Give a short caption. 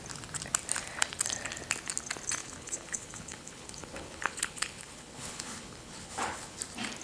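Kitten eating weaning food from a small dish: a patter of small wet chewing and lapping clicks.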